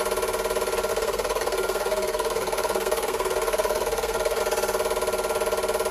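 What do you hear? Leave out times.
Super 8 film projector running: a steady motor hum and whirr with a faint, rapid mechanical ticking from the film transport.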